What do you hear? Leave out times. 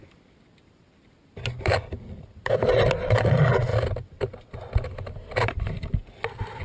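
Water sloshing and splashing against an underwater camera on a pole, with knocks, rattles and scrapes on the camera and its frame as it is handled and moved in the water.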